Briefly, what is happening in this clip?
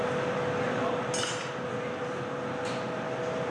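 Steady noise of hot-glass studio equipment, with two steady hums in it and a few light metallic clinks of glassworking tools scattered through.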